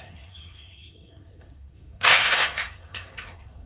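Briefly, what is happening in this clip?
Short bursts of metallic clatter from a motorcycle drive chain being handled while its master-link lock is taken off.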